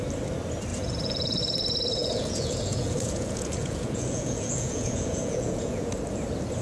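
Outdoor ambience with wild birds calling: a fast trill about a second in, and a few quick chirps near the end, over a steady high hiss. No sound is heard from the tortoise's eating.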